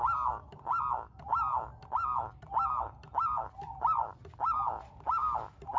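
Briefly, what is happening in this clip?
Zebra dove (local perkutut) singing.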